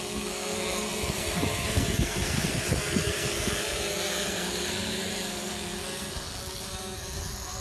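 DJI Mavic Pro quadcopter flying close overhead, its propellers giving a steady buzzing whine with several held pitches. Irregular low thumps sound through the first half.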